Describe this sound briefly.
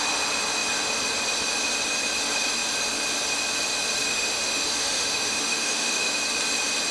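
Steady background hiss with several fixed high whining tones, unchanging throughout, with no distinct events.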